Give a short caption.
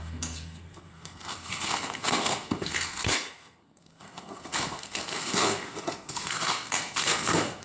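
A cardboard shipping box being torn and pulled open by hand, in a series of irregular ripping and scraping rasps of cardboard and packing tape. A low steady hum runs underneath at times.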